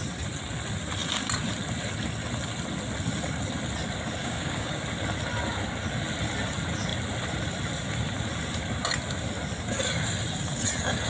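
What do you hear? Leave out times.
Spatula stirring and scraping thick papaya chutney in a metal wok.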